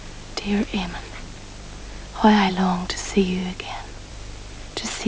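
Soft, breathy speech in three short phrases, a voice reading a letter aloud, over a steady low mains-like hum.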